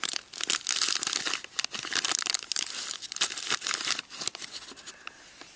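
Foil bag of powdered fishing dough bait crinkling and rustling in the hands as the mix is shaken out of it into a small plastic cup. The crinkling dies down about four and a half seconds in.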